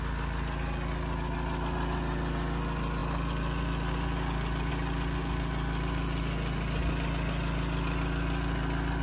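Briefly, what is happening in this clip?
Škoda Fabia 1.4 MPI four-cylinder petrol engine being started for the first time after its oil and filter change: a few small key rattles.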